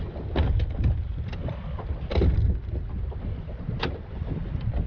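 Wind buffeting the microphone as a steady low rumble, with several knocks and clicks from gear being handled on a bass boat's front deck; the loudest knock comes about two and a half seconds in and a sharp click about four seconds in.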